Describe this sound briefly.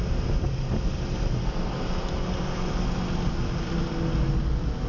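2011 Honda Civic Si's 2.0-litre four-cylinder engine heard from inside the cabin on track.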